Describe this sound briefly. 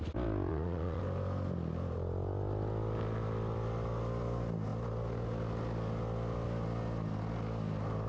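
Yamaha Banshee 350's two-stroke parallel-twin engine running through a DMC 916 exhaust.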